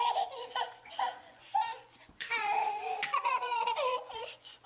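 Baby laughing: short bursts of giggles at first, then a longer run of laughter from about halfway.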